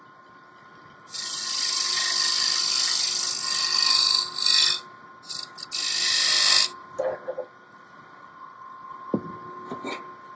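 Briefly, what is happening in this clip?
Hand-held gouge cutting a spinning wood blank on a lathe, shaping a tenon. There are several spells of hissing cutting.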